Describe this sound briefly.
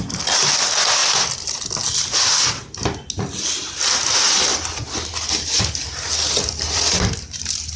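Plastic wrapping and foam packing rustling and crinkling as a laptop is handled and slid out of its cardboard box, coming and going in irregular swells.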